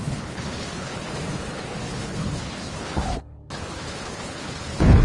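Steady rushing noise with a low rumble, broken by a short dropout about three and a half seconds in. A sudden loud, deep boom comes in about five seconds in.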